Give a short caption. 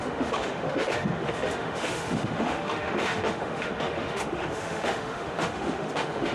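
Heritage passenger train passing slowly at close range.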